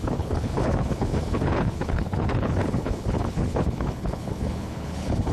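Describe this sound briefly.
Wind buffeting the microphone on the open bow of a small ferry under way, over the low rumble of its engine and the wash of the water.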